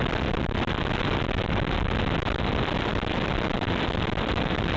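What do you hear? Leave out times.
Steady, loud rush of airflow and motor noise picked up by the onboard camera of a radio-controlled motor glider in flight.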